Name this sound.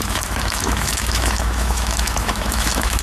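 soap squishing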